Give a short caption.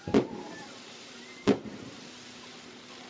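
Aerial fireworks shells bursting: five sharp booms.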